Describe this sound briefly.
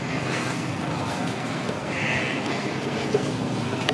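Grocery store ambience.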